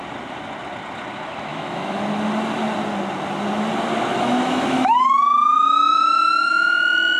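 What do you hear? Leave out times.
2006 Spartan Gladiator Classic fire engine pulling out on an emergency response.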